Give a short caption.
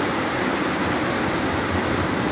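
Heavy downpour: a steady hiss of rain falling on roofs, with water streaming off the roof edge.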